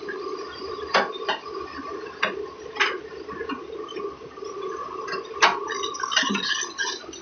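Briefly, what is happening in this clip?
Crawler excavator running with a steady engine hum while digging, overlaid by sharp clicks and knocks at irregular intervals.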